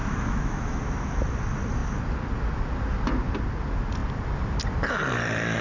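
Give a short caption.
Steady low rumbling background noise.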